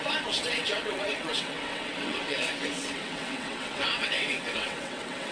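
Television race-broadcast audio playing quietly in the room: a commentator talking, with the race trucks' engines running beneath as the field restarts.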